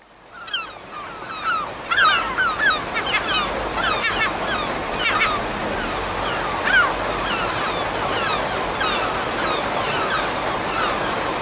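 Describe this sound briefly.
A flock of waterbirds calling.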